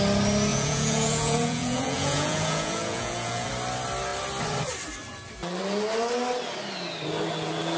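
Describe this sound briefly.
Tuned Mk4 Toyota Supras with turbocharged 2JZ straight-six engines running flat out on chassis dynamometers.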